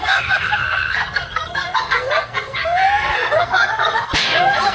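Laughter and chuckling in short, bobbing bursts.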